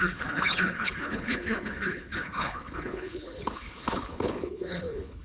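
Domestic ducks quacking among other poultry calls, with a few sharp clicks about two-thirds of the way in.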